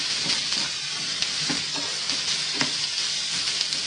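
Prawns, onion and capsicum sizzling in oil in a frying pan on high flame, with a steady hiss, while a wooden spatula stirs them, scraping and tapping the pan in scattered clicks.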